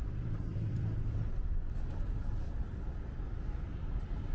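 Toyota RAV4 Hybrid, heard from inside the cabin, driving slowly while towing a caravan: a steady low rumble of engine and road noise. A stronger low engine hum swells briefly about half a second in and fades after about a second.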